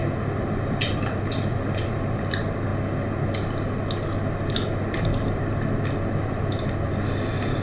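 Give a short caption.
Close-up eating sounds of someone chewing rolled-egg skewers in sauce: wet, squishy chewing with scattered small mouth clicks and smacks, over a steady low hum.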